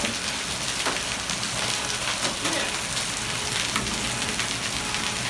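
Heavy hail, stones larger than marbles, falling with heavy rain onto concrete: a steady loud hiss of rain dotted with many sharp ticks of hailstones striking.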